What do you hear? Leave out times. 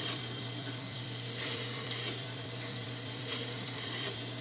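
Tormek T-3 wet grinder's motor humming as its water-cooled stone turns.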